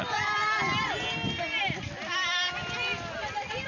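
Several voices talking over one another: group chatter.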